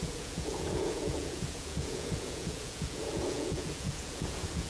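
Slow, heartbeat-like throbbing, about one beat every second or so, over low, irregular thumps.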